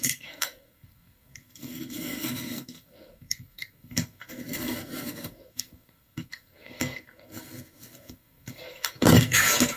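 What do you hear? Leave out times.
A craft knife drawn along a steel ruler, scoring through thick card in several slow scraping strokes with small clicks between them.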